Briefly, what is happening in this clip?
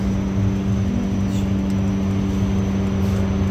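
Steady hum of bakery machinery: an even drone with a faint high whine over a low rumble, broken now and then by a few short clicks.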